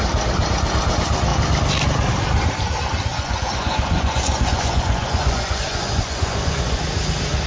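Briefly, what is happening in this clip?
Honda Wave 110's four-stroke single-cylinder engine idling steadily, its exhaust putting out an even, low beat.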